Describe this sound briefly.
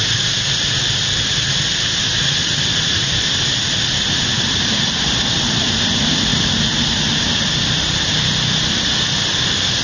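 Insect chorus: a steady, high-pitched drone that holds unbroken throughout.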